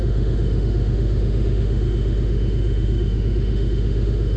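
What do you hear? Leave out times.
Docked ro-ro ferry's diesel engines running at berth: a steady, low, loud rumble.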